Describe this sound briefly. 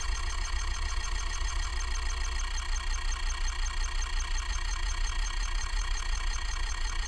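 Kalok KL3100 105 MB hard drive's stepper-motor head actuator seeking continuously in a fast, even buzzing rhythm over the spindle motor's spin.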